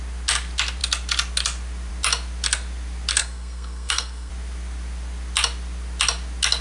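Computer keyboard keystrokes: scattered single key presses and short pairs, then a quick run of several keys near the end.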